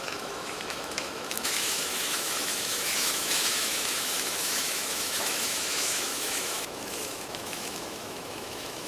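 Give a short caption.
Food sizzling as it fries in a hot pan, the sizzle swelling and easing in waves.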